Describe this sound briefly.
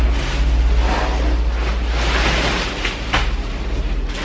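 Plastic wrapping and foil crinkling and rustling against a cardboard box as a pushchair is pulled out of it.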